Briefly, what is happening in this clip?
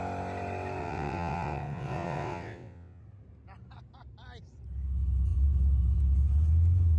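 Cars doing burnouts: engines revved hard with the driven tyres spinning on the pavement.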